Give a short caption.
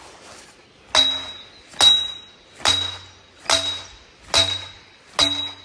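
Sledgehammer striking the top of a steel scaffold tube, driving the pole into the sandy channel bed.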